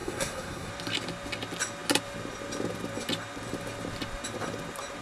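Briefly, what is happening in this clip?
Wooden spatula brushing melted butter onto slices of bread, soft scratchy strokes with a few light clicks, over a faint steady hum.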